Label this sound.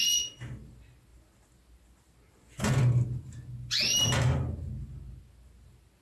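songbird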